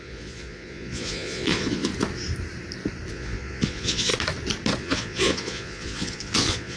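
Cardboard jigsaw puzzle pieces being handled, slid and pressed together on top of a cardboard box: light scrapes and scattered taps and clicks, the sharpest about one and a half seconds in and near the end.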